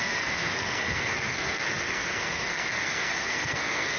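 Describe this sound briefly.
Torrential rain pouring down in a steady, dense hiss, with scattered soft knocks of drops striking close by.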